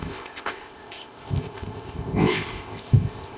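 Light clicks and knocks from a collapsible crab pot being handled on a pontoon deck. There is a short louder rustle about two seconds in and two knocks near the end.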